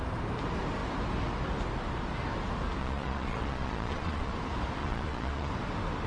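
Steady traffic noise from the motor-vehicle lanes of a bridge, a dense rumble heaviest in the low end, with no breaks or distinct events.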